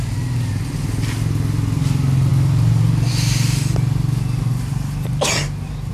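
Small single-cylinder petrol engine running steadily, driving a rice thresher with a shaking sieve. One sharp knock a little before the end.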